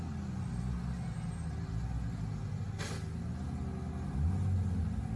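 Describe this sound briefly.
Ferrari supercar engine running and revving.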